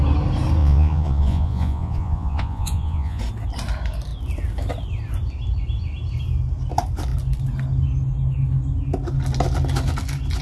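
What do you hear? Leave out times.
Small birds chirping over a steady low rumble, with scattered clicks and rustles of plastic jugs and potting soil being handled.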